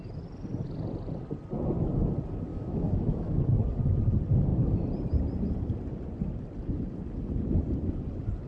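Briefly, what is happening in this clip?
Rolling thunder over a steady hiss of rain.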